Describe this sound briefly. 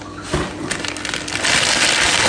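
Clear plastic wrapping crinkling as a wrapped bag is handled and lifted from a cardboard box.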